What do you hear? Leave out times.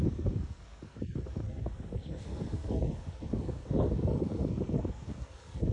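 Wind buffeting the microphone in gusts, an uneven low rumble that swells and drops.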